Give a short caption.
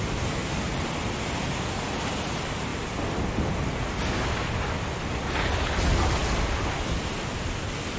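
Steady rain with thunder in a storm: a constant hiss of rainfall broken about half a dozen times by sudden thunderclaps and low rolling rumbles.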